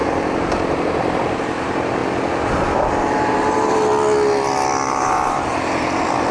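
Motorcycle engines idling, among them a Kawasaki ZX-6R's inline-four, with an engine's note rising and falling from about two and a half to five and a half seconds in as the bikes creep forward at low speed.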